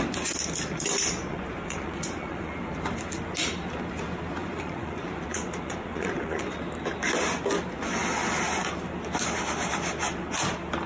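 A cardboard earphone box being unpacked by hand: a utility knife cuts its seal near the start, then the box is slid open and the inner tray pulled out, with cardboard rubbing and several sharp clicks and taps.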